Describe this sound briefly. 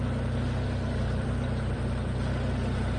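John Deere tractor's diesel engine running steadily with a low, even hum.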